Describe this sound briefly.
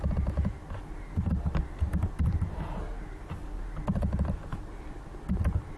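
Computer keyboard typing: scattered keystrokes in irregular clusters with short pauses, over a low steady hum.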